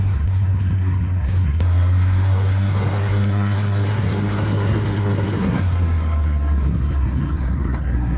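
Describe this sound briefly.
Cessna 185 amphibian's piston engine and propeller heard from inside the cockpit while taxiing, the engine note stepping up and down with the throttle.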